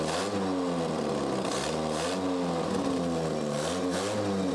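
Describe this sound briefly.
A 1977 Toyota Celica TA22's four-cylinder engine on its first start after about 30 years.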